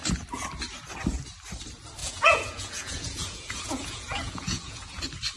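Puppies playing and mouthing a hand, with rustling and scrabbling throughout and one short high yip about two seconds in.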